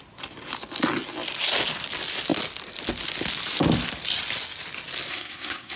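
Plastic shrink-wrap being torn and peeled off a new iPad's cardboard box, crinkling and crackling, with a louder thump about four seconds in.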